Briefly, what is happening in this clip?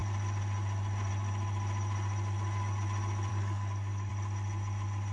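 Mill drill running steadily with its cutter in a bore in the tool-holder casting, a deep motor hum under a higher steady whine.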